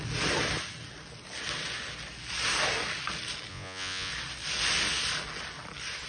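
Soapy sponges squeezed and pressed in foamy water: wet squelching swells, about five of them, with a short sharp click about halfway through.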